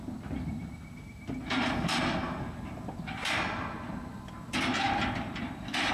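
A steel stock trailer holding cattle clanging and banging: about five loud bangs, each ringing out, at uneven gaps.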